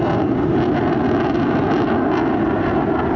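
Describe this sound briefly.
Steady, loud jet noise from an F-15C Eagle's twin Pratt & Whitney F100 turbofan engines as the fighter flies by.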